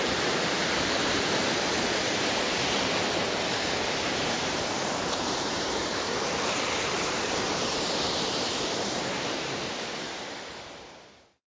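Small waves breaking and washing up a sandy beach, a steady rush of surf that fades out near the end.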